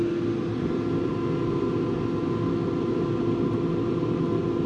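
A steady machine hum with one low, even tone and fainter higher tones, from a running fan or motor.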